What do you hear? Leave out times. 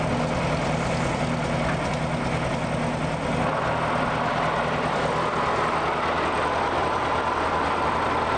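Massey Harris 333 tractor's four-cylinder engine running steadily at idle.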